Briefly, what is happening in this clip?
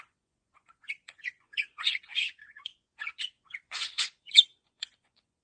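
Budgerigar chattering and chirping in short, high-pitched calls.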